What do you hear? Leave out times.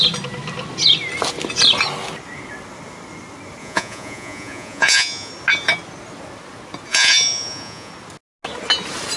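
Pieces of scrap metal clinking and knocking together as they are handled: a long run of short, bright clinks.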